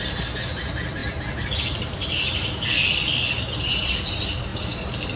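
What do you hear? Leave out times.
Birds and insects chirping outdoors, a continuous run of high, rapid chirps.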